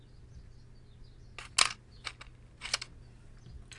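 Wooden matchsticks handled in an open cardboard matchbox and set down on a desk mat: a few light, sharp clicks and taps, the loudest about two seconds in.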